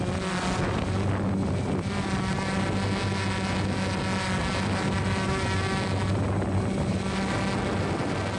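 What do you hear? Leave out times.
Steady whirring hum of a camera drone's propellers.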